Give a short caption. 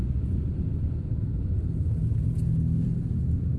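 Steady low rumble of engine and road noise heard from inside a moving vehicle in traffic, the engine note rising and falling.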